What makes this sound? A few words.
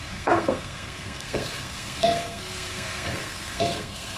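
spatula on wok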